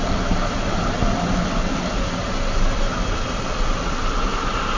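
Motorcycle running steadily as it rides downhill on a paved mountain road, with a steady rush of wind over the camera's microphone.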